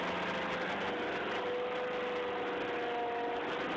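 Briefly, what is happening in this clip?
Fishing boat's engine running loudly and steadily.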